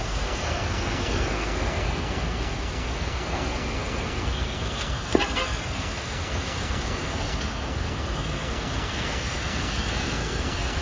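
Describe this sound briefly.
Road traffic: a steady low rumble of passing vehicles.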